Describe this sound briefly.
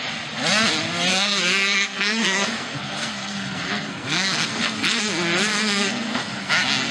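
Small youth motocross bikes racing past, their engines revving up and down as they climb jumps and take the turns, several bikes overlapping.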